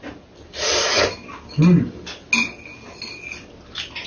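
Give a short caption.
Chopsticks and spoons clinking against bowls during a noodle meal.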